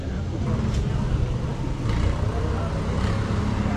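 Busy street-market ambience: background chatter of many passers-by over a steady rumble of motor traffic.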